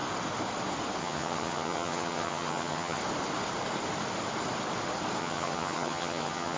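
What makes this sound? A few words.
hiss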